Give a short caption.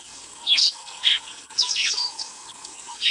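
Wild birds calling.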